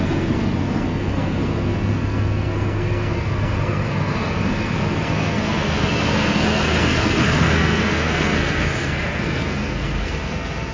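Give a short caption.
Heavy truck engines running and idling in slow, close traffic, as a fuel tanker and dump trucks creep past.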